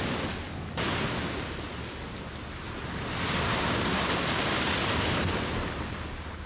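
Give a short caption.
Sea waves washing onto a sandy beach.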